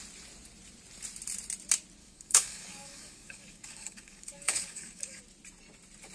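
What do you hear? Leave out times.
Twigs and branches cracking and snapping and leaves rustling as a boy climbs through a tree and pulls at the branches.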